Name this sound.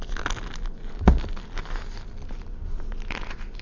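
chalk crushing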